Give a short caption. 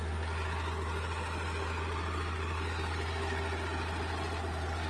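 Diesel engine of heavy earthmoving machinery running steadily at a low pitch.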